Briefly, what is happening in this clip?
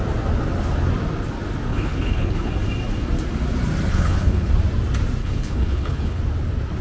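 Steady low rumble of moving vehicles.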